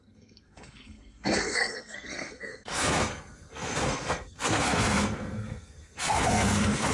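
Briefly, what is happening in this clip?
Toilet paper pulled from the roll by a kitten.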